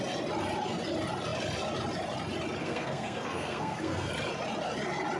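Tractor engine running steadily under load while a front-mounted paddy reaper cuts rice stalks, the engine noise and the reaper's running mechanism blending into one dense, even din.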